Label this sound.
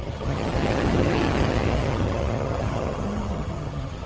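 sea waves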